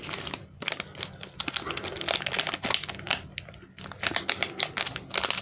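Plastic wrapper of a small matcha chocolate wafer bar being torn open and crinkled by hand: a run of irregular crackles, with two short lulls.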